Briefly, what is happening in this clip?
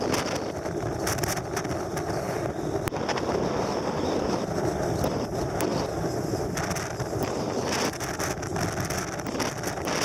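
Wind buffeting the microphone of a moving vehicle in gusty rushes, over a steady low rumble of engine and road noise.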